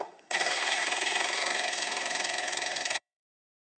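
Corded jigsaw cutting through a thin sheet-metal panel: a few light clicks, then about half a second in the saw starts with a steady, loud rasp as the blade goes through the metal. The sound cuts off suddenly nearly a second before the end.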